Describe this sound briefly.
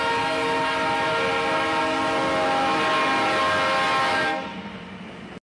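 GE B23-7 diesel locomotive's multi-tone air horn held in one long, steady blast.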